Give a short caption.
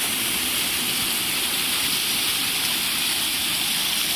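Thin waterfall pouring down a rock face into a shallow pool: a steady splashing hiss of falling water.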